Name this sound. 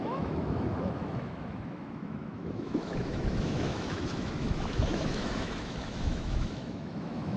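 surf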